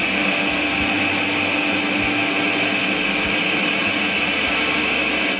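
Brunner M8 industrial coffee grinder running: a loud, steady machine noise with a constant high-pitched tone in it, cutting off suddenly near the end.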